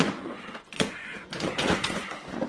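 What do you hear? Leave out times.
A hard plastic tool case and hand tools being handled on a wooden workbench: an irregular run of clunks, knocks and rattles.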